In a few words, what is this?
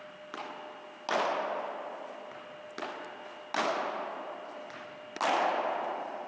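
padel ball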